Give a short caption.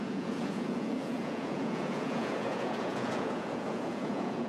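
Freight train cars rolling past on the rails, a loud, steady rumble of steel wheels on track.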